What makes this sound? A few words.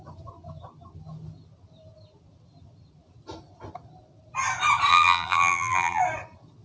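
rooster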